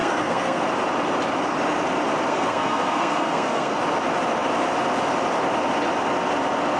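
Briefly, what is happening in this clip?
Engine-room machinery of the Belgian Navy frigate Wielingen (F910) running: a loud, steady, dense mechanical noise that holds level throughout.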